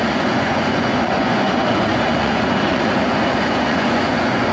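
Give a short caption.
Diesel machinery of a large crab-fishing boat running steadily, with a constant low hum, over the splash of water pouring from a deck discharge pipe.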